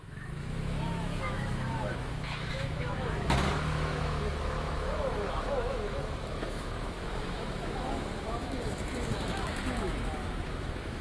Guofu 6th St., Hualien City - Walking in the traditional market
Walking in the traditional market, traffic sound
Binaural recordings
14 December, 17:21